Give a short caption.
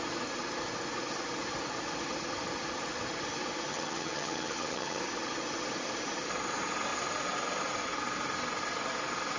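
Metal lathe running steadily while its tool cuts an external trapezoidal thread on a metal shaft.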